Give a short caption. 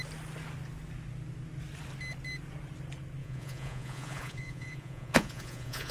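WLtoys WL913 brushless RC speedboat running on the water.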